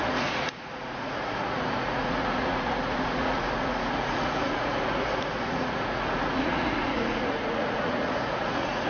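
Class 175 diesel multiple unit's diesel engines running steadily at the platform, with a few steady tones in the drone. The sound drops sharply about half a second in and builds back up, and a short rise in pitch comes around six and a half seconds in.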